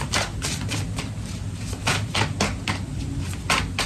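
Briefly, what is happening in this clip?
A deck of tarot cards being shuffled by hand.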